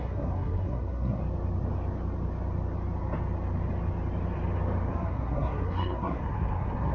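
Double-decker bus engine idling with a steady low rumble while the bus stands still, heard from inside on the upper deck.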